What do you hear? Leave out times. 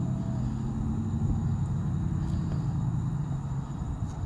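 Outdoor background noise: a steady low rumble.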